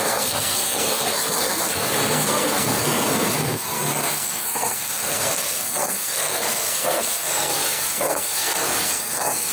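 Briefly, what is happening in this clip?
High-pressure washer jet spraying, a steady hiss that rises and falls slightly as the spray moves.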